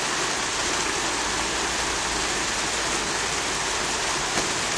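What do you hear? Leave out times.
Steady rain falling in a thunderstorm, an even hiss with a few sharp drip ticks close by.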